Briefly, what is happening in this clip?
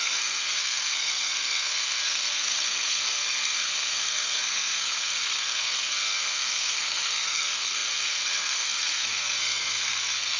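Milling machine rough-cutting a pocket in a metal plate with an end mill under a coolant spray from a nozzle: a steady hiss.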